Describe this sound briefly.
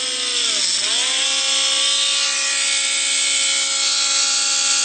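Small handheld rotary drill running steadily with a whine as it drills holes through polymer clay beads.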